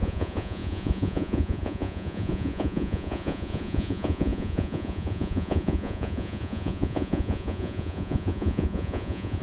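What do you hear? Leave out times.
Long freight train of gondola cars rolling past at steady speed, its steel wheels rumbling and clicking over the rails in a continuous rhythm.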